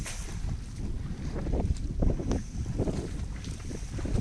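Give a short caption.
Wind blowing on the microphone.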